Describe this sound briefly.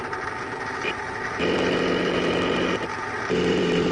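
Paulimot PM190-V benchtop metal lathe running, its chuck spinning an aluminium part: a steady machine hum with a few steady tones.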